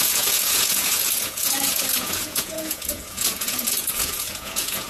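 Butter crackling and sizzling as it melts in a hot frying pan: a steady hiss dotted with sharp pops.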